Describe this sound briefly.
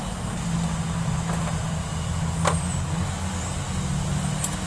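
Mitsubishi Montero engine running at a steady idle, a low even rumble.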